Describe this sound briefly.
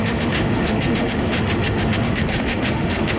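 Steady engine hum and road noise inside a moving vehicle.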